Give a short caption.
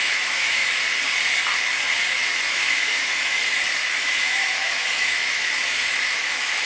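Bianchi Oltre road bike's rear wheel spinning on a Technogym Spin Trainer roller: a steady whirring hiss with a constant high whine.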